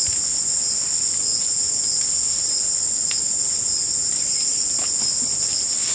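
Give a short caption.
Steady, high-pitched insect chorus that drones without a break, with faint scattered rustles and taps beneath it.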